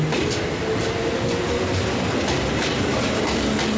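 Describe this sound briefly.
JR Central 211 series electric train pulling away from the platform.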